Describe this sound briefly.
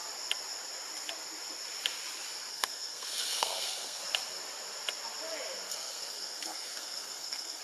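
Steady, high-pitched chorus of forest insects droning without a break.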